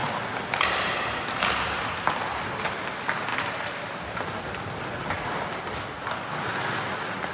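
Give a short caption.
Ice hockey game play: about ten irregular sharp clacks and thuds of sticks, puck and boards over a steady hiss.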